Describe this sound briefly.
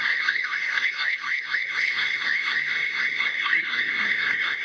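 Emergency vehicle siren.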